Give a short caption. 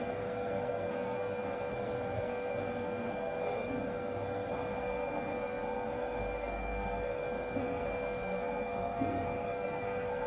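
Small electric blower running with a steady hum, forcing air through a pipe into a bucket of glowing charcoal briquettes to drive them to high heat. A few faint crackles and ticks come through now and then.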